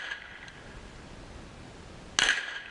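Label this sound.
pistol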